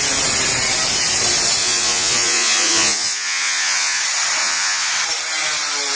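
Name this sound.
angle grinder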